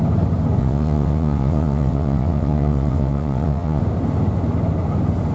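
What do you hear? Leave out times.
Strong gale-force wind buffeting the microphone: a loud, steady low rumble.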